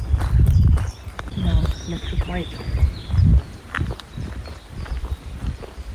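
Footsteps of a person walking along a paved path, with irregular low thuds, and brief voice sounds from the walker in the first half.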